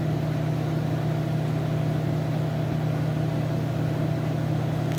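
Two microwave ovens running together: a steady, even hum.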